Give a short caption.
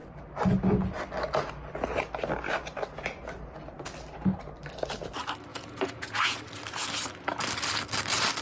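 Cardboard box and paper packaging being opened and handled: rustling, tearing and crinkling of cardboard and paper, with a few sharp knocks.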